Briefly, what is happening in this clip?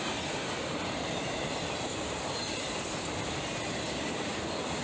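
Freight cars of a passing CSX train rolling by at track level: steel wheels running on the rails in a loud, steady rumble and clatter.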